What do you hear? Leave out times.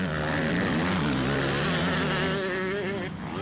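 Several 125 cc two-stroke motocross bikes racing past, loud, their engines revving with the pitch repeatedly rising and falling.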